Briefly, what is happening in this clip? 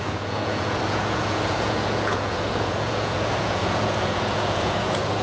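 Steady vehicle running noise: a low, even hum under a constant haze of road noise.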